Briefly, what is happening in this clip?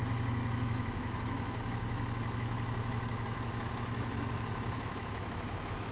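Peterbilt roll-off truck's Cummins diesel engine running steadily while the hydraulic hoist lowers a dumpster off the back onto the ground.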